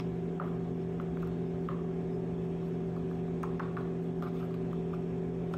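A steady low hum of several tones, with faint scattered light clicks of a metal spoon touching a ceramic bowl as melted chocolate is spooned over a pretzel rod.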